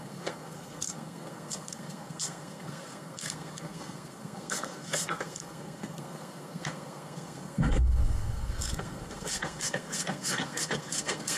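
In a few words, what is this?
ratchet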